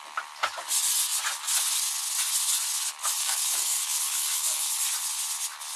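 Hand sanding a bare knotty-pine tabletop: abrasive rubbed over the wood in scratchy strokes with brief pauses and a few light ticks early on. It stops shortly before the end.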